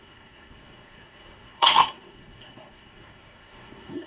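Two short clicks in quick succession about two seconds in, over a near-silent room.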